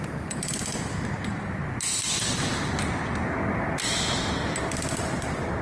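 Ratchet of a torque wrench clicking as cylinder-head bolts are tightened to the first stage of 40 Nm. There is a quick run of clicks, then two longer ratcheting strokes starting about two and four seconds in.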